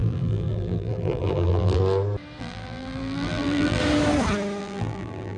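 Toyota GR Yaris Rally1 rally car's turbocharged four-cylinder engine, first running at low revs that rise and fall. After a sudden change about two seconds in, the car comes up at speed and passes close by, its engine note dropping sharply in pitch as it goes away and fades.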